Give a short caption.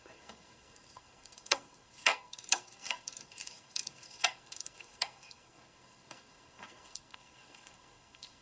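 Irregular metallic clicks and clinks of a wrench and socket on the 14 mm alternator pivot bolt as it is loosened to slacken the serpentine belt.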